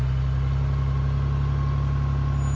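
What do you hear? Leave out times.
Rock crawler buggy's engine held at steady revs under load as it climbs a sandstone ledge.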